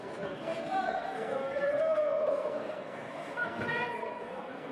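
Voices shouting in a large echoing hall, loudest in one long drawn-out shout about one and a half seconds in, over a background of spectator chatter.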